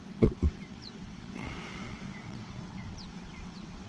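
Two dull thumps in quick succession about half a second in, then a steady low outdoor rumble with a few faint, short bird chirps.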